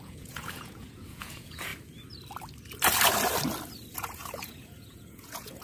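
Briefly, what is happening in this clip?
Hooked fish splashing and thrashing as it is hauled out of the water onto the bank, in two loud bursts.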